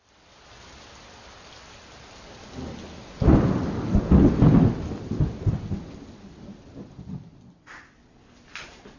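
Steady rain, then about three and a half seconds in a loud roll of thunder that rumbles and fades over some four seconds. Near the end the sound cuts to quieter room sound with a few clicks.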